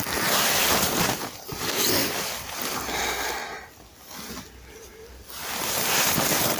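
Boots pushing and crunching through deep snow and brushing past bare shrubs, in uneven swells of rough noise with a quieter pause in the middle.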